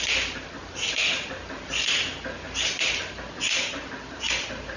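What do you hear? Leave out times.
Grooming scissors snipping through a border collie's long tail hair.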